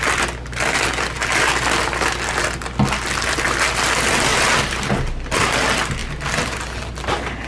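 Clear plastic packaging around a rolled diamond painting canvas crinkling as hands handle it and feel for the opening, in irregular rustles with a few sharper crackles.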